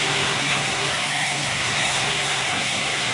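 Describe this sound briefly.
Pressure washer lance spraying a water jet over a car's painted bodywork, rinsing off snow foam.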